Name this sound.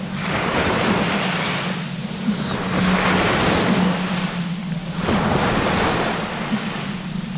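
ocean waves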